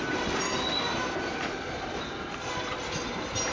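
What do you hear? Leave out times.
Loaded limestone-slurry tank cars rolling slowly over yard track, their wheels squealing against the rails in thin, high, held tones over the rolling noise.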